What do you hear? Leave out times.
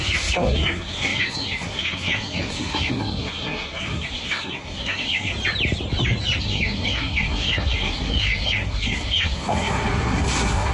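Chickens peeping steadily.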